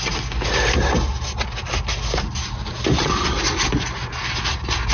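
Scored white card being handled and folded by hand: soft rustling of the card with a few light clicks and taps scattered through.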